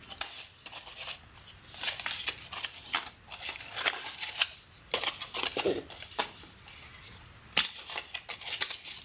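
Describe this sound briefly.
Close-up unboxing sounds from the MacBook Pro's cardboard packaging.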